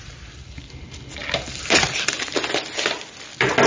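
Plastic bubble wrap crinkling as hands turn and unwrap a small taped box, starting about one and a half seconds in, with the sharpest crackle near the end.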